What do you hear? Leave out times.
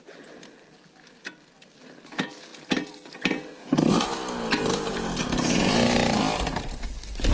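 A few sharp knocks.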